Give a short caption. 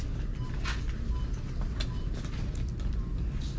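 Handheld camera carried while walking: a steady low rumble with scattered clicks and knocks of handling noise.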